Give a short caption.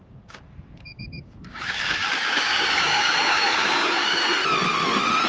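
Powered ice auger drilling a hole through lake ice.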